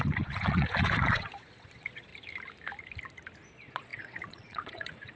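Water sloshing and trickling as hands pull a small fish out of a wet nylon gill net in shallow pond water. A louder stretch of handling and sloshing comes in the first second and a half, then only faint drips and small trickles.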